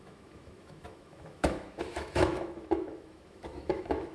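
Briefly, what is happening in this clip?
Manual push-down vegetable dicer: its hinged plastic lid is slammed down to force vegetable pieces through the grid blade, giving sharp plastic clacks and thuds.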